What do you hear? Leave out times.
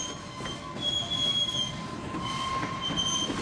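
Slow freight train of steel-slab flatcars rolling past, its wheels squealing steadily in high, wavering tones that come and go over the rumble of the cars.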